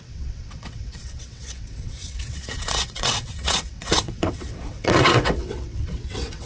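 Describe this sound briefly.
3D-printed plastic crate panels handled and snapped together: plastic scraping and rubbing on plastic, with sharp clicks as the joints snap into place.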